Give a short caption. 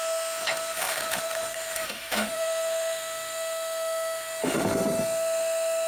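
Split-Fire 1165 electric log splitter's motor running with a steady whine while its ram drives hickory rounds through the wedge. The wood splits with a series of sharp cracks and knocks.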